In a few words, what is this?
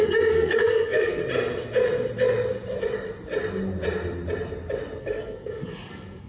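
man crying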